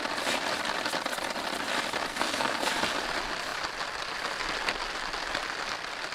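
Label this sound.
rain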